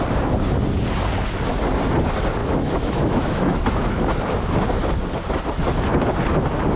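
Strong wind buffeting the microphone of a camera mounted on a windsurf boom while sailing: a loud, steady, low rumbling roar with no breaks.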